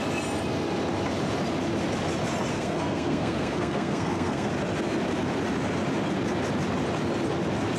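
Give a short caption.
Freight train of gondola cars rolling past close by: a steady, loud rumble of steel wheels on the rails, with clickety-clack over the rail joints and a steady hum beneath.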